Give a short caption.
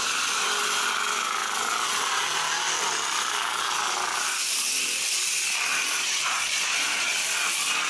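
Corded angle grinders fitted with sanding discs running steadily against peeling pool plaster: a continuous motor whine over the rasp of the disc grinding the surface.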